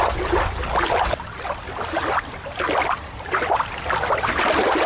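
Water splashing and lapping in irregular small slaps.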